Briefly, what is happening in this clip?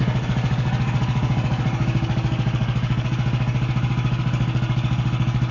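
Woodland Mills HM130max portable bandsaw mill: its gas engine running steadily under load while the band blade is pushed through a log, with a few brief sharp clicks. The blade is an old, partly dull one, the kind that leaves wavy cuts.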